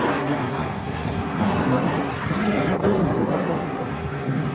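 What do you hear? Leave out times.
Sea waves washing onto a sandy beach.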